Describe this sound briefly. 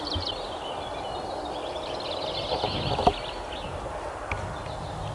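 Open-air ambience of a rural field.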